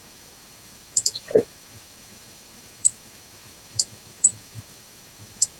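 About seven faint, sharp clicks at irregular intervals, typical of a computer mouse being clicked while trying to get the slides to advance, with one short, soft, lower sound about one and a half seconds in, the loudest thing heard.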